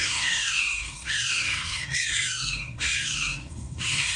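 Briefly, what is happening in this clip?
Many small birds chirping and squawking at once: a dense, continuous chatter of short falling calls.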